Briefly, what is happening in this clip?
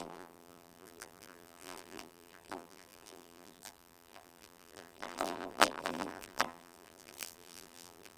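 Water pouring from the push-button spigot of a Stanley water jug into a pot.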